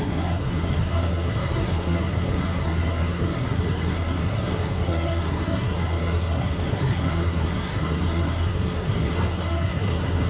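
Boeing 717's rear-mounted Rolls-Royce BR715 turbofans heard from inside the cabin during the climb after takeoff: a steady, loud drone with a deep rumble and a few faint steady whines above it.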